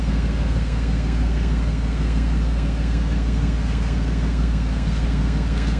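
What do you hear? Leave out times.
2003 Mazda6s 3.0-litre V6 with an aftermarket shorty header and high-flow metal-core catalytic converter, idling steadily through its exhaust.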